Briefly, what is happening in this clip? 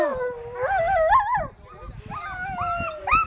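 Alaskan Malamutes howling together, the dogs' 'singing': several overlapping, wavering howls that rise and fall in pitch.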